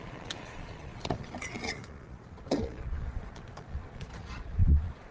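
Chestnut shells cracking and snapping as they are peeled by hand, with shell pieces clicking onto an enamel plate. About four and a half seconds in comes a single brief low thump.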